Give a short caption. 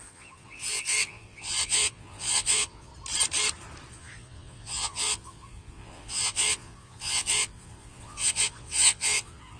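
Cordless 21-volt electric pruning shears cutting shrub twigs over and over.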